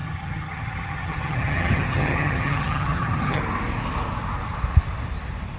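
Road bicycles passing close by: the whir of tyres and hubs swells, peaks one and a half to two and a half seconds in, then fades as they go past. A low rumble runs underneath, with a short thump about four and a half seconds in.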